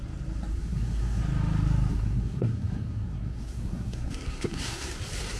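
Low rumble of a vehicle that swells and then fades, with a sharp click about two and a half seconds in. Near the end, clear plastic bags of basil leaves crinkle as they are handled.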